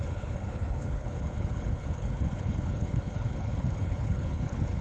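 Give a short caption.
Old electric fan heater running after being switched on: a steady low whir from its fan motor with a few faint steady tones over it.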